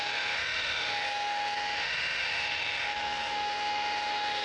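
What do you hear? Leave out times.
Cordless pet grooming clippers running with a steady, even hum while shaving a dog's fur.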